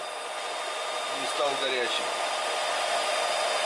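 Brushless e-bike rear hub motor (V2 3000) spinning an unloaded wheel on a test stand at speed, run from an 84 V battery pack: a steady electric whine of several fixed tones over a rushing hum.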